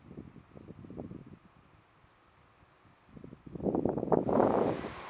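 Wind buffeting the microphone in irregular gusts. It dies down briefly around the middle, then a strong gust comes about three and a half seconds in, followed by a steadier outdoor hiss.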